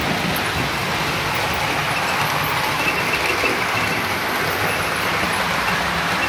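Model trains running on the layout's track: a steady rolling rumble of metal wheels on rail with electric motor hum. A faint high-pitched tone comes in briefly twice.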